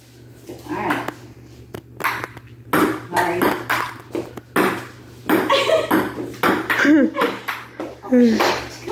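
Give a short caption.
Table tennis rally.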